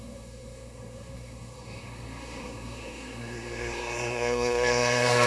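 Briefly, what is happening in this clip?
Radio-controlled model airplane flying by, the steady whine of its motor and propeller.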